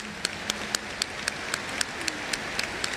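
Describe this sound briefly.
Audience applauding: a crowd's even clapping.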